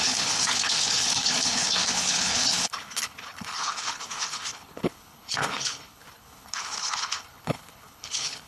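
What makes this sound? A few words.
deep frying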